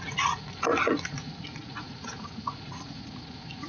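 Stacked disposable bowls being pulled apart and set down on a tabletop: a few light clacks and taps, the sharpest about a second in, then only faint scattered ticks.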